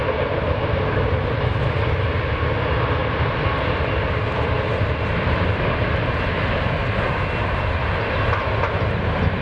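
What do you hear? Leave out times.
Boeing 777 jet airliner's twin engines running at high power as it rolls down the runway: a steady, heavy jet noise with a whine that sinks slowly in pitch as the aircraft moves away.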